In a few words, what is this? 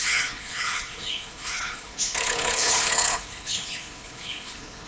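bird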